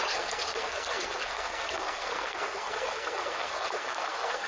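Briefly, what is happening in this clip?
Water trickling and gurgling steadily through a concrete drainage pipe.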